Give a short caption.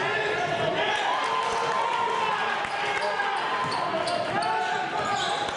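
Sounds of a basketball game in a large gym: voices of players and spectators calling out, with a basketball bouncing on the hardwood court.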